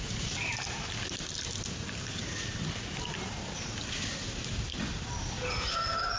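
Long-tailed macaques shifting on rock and dry leaves, with small rustles and clicks over a low rumble, and a brief animal call about five and a half seconds in.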